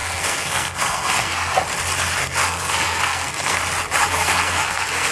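Hand in a thin disposable plastic glove squeezing and mixing a thick, crumbly dough in a glass bowl: the glove crinkling and the dough squelching in a continuous rough rustle with scattered small clicks.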